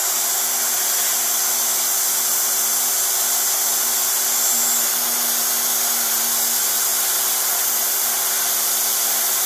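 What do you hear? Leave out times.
Small CNC mill's high-speed spindle running steadily as an end mill cuts a clear plastic block for a hall-effect home switch housing, giving a steady whine with rushing air noise.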